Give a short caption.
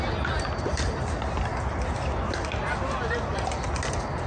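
Pickleball paddles hitting a plastic ball: scattered sharp pops.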